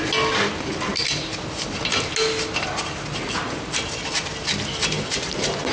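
Metal tools and parts clinking and ticking against the front suspension, a few sharp clinks with a brief ring in the first two and a half seconds, the loudest at about two and a half seconds in, then lighter irregular ticks.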